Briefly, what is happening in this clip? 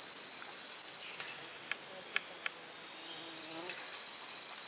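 Steady high-pitched drone of a rainforest insect chorus, holding two close pitches without a break.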